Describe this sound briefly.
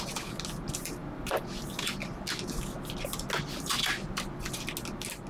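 Trading card packaging being torn open by hand: crinkly plastic wrapping crackling in a string of short, irregular, sharp crackles.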